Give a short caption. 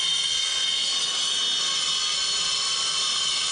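Electric angle grinder cutting into a concrete block: a loud, steady high whine over a gritty grinding rush.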